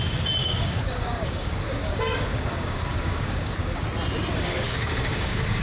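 Roadside traffic: a steady rumble of passing vehicles with short horn toots near the start and again near the end, and voices of people standing around.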